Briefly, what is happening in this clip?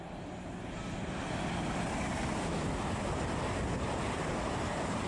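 Avanti West Coast Hitachi Class 805 train running through the station at speed.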